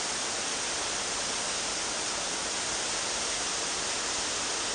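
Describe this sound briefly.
Waterfall.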